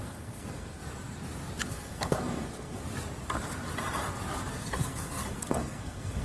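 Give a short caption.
Scattered light clicks and taps of fingers sorting scalded crickets in an aluminium mess tin, over a steady low outdoor rumble.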